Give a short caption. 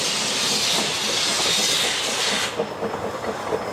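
Narrow gauge steam locomotive coming in slowly with a steady hiss of escaping steam.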